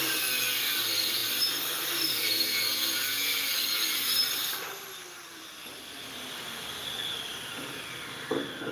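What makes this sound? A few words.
power saw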